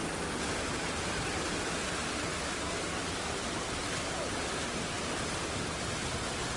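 Swift floodwater rushing past, a steady, even rush with no let-up.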